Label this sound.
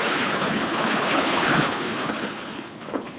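ball pit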